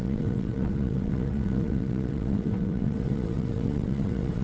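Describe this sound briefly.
Inside the cabin of a Boeing 737-700 on final approach, beside the wing: the steady noise of its CFM56-7B turbofan engine and the rushing air.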